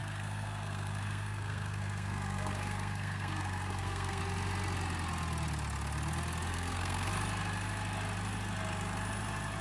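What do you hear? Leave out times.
New Holland TS90 tractor's diesel engine working under load while pushing soil with a front blade, getting louder as it comes closer.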